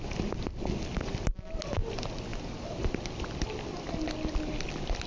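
Rain pelting a swimming pool's surface, with pool water splashing and slapping close to the microphone in sharp, irregular hits.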